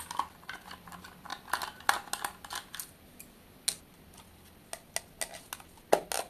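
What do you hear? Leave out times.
Small clicks and taps of a screwdriver turning out the screws of a plastic multimeter back cover, with the hard plastic case being handled. The clicks are scattered and irregular.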